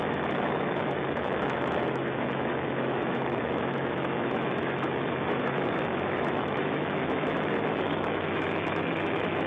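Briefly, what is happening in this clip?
Engine of a tracked snow vehicle running steadily under load as it drives through deep snow.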